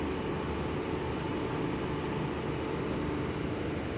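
A passenger train standing at the platform, its machinery running with a steady low rumble and hum that does not change.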